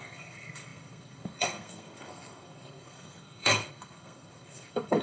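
Serrated knife clinking against a glass plate while cutting through a baked paska (Easter bread): several sharp clinks, the loudest a little past halfway and a quick pair near the end.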